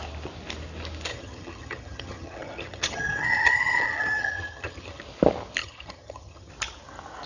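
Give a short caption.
Close-up eating sounds: wet chewing and many small clicks and smacks as fingers mix rice on a steel plate and carry it to the mouth.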